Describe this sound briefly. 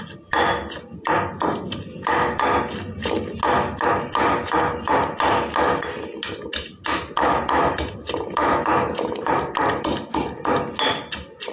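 Pestle pounding grilled eggplant, chilies and shallots in a granite mortar.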